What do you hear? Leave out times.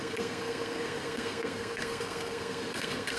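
Sharp plastic-and-metal clicks and knocks as a memory module is worked loose and pulled out of its slot on a server's memory board.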